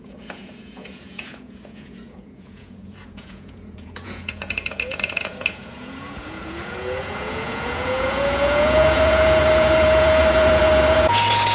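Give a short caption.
Cloth rubbing over a walnut turning on a wood lathe, faint and soft.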